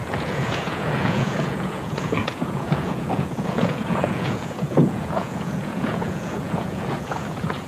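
Wind buffeting the microphone, over scattered scrapes and knocks from Komodo dragons jostling and tearing at a carcass, with a louder knock about four and a half seconds in.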